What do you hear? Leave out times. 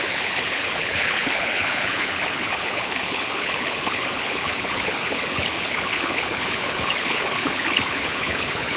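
Small woodland stream flowing over stones and fallen branches: a steady, even trickling rush of water.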